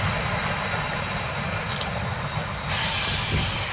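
Heritage train of steam and diesel locomotives rolling away: a steady rumble of wheels on the rails, slowly fading, with a brief higher squeal or hiss about three seconds in.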